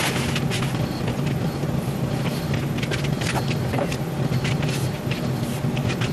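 Fabric curtains on a rod being handled and adjusted: faint rustling with a few light taps, over a steady low hum.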